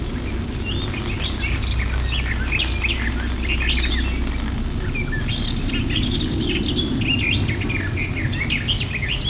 Soundscapes > Urban
Ligne Haute Tension 4 avions
Electric noise & hum of an overhead power line in the countryside; birds in the background. A plane passing. Le bourdonnement et le grésillement d'une ligne à haute tension, dans la campagne bourguignonne. Des oiseaux chantent dans le fond.
ambiance, ambience, birds, buzz, countryside, edf, electricite, electricity, field-recording, haute-tension, hum, noise, overhead-power-line, power, sizzling, voltage